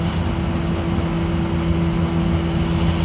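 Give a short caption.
Running sound inside an 813 series electric train's motor car at speed: a steady hum from the traction motors at a held pitch over the rumble of wheels on rail.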